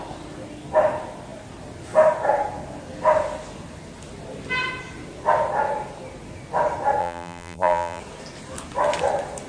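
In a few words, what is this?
dog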